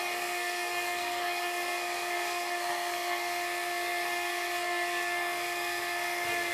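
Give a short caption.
Electric heat gun running steadily: a constant motor-and-fan hum with rushing air.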